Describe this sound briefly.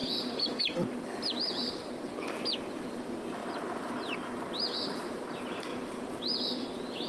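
Birds chirping.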